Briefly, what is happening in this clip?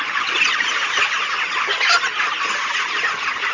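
A large flock of broiler chickens in a shed, calling together: a dense, steady chorus of many short peeps and clucks with no pause.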